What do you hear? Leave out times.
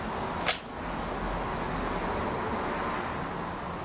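Sharp cracks of a break-barrel pellet gun being fired and pellets striking an old Compaq Presario V2000 laptop.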